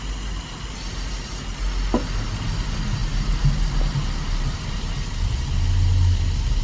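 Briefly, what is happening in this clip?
The small electric motors and plastic gear trains of a remote-controlled Lego Technic 42030 Volvo L350F wheel loader whine as it raises its bucket and drives through snow.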